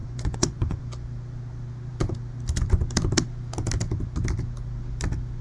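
Computer keyboard typing: faint, irregular key clicks as a formula is entered.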